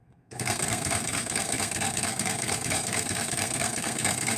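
Small electric sewing machine's motor starting abruptly about half a second in and running steadily with a rapid clatter and a high whine, winding thread onto a makeshift bobbin, a stick standing in for the missing bobbin.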